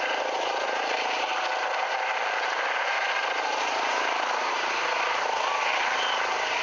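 Massachusetts State Police helicopter hovering low over a field as it comes in to land, its rotor and turbine noise loud and steady.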